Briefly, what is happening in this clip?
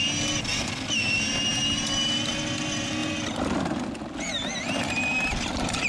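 Kids' ride-on car's single 6-volt, 10,000 rpm motor and gearbox, overvolted on a 12-volt supply, whining as the car drives. The whine cuts in and climbs in pitch several times, with no soft-start control to ease the motor up to speed.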